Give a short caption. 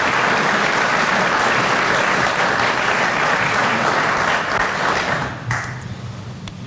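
Audience applauding steadily.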